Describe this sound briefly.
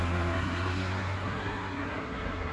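A road vehicle drives past close by.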